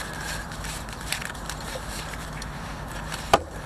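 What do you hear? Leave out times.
Fire Maple FMS-300T stove being screwed onto a gas canister by gloved hands: small handling clicks and scrapes of metal over a steady background hiss.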